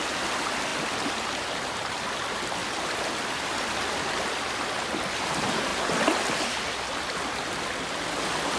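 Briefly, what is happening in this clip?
Sea water washing over rocks and a pebble shore, a steady hiss of small waves.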